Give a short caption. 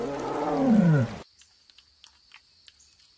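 A string of separate animal sounds. First a tiger gives a short growl that falls in pitch.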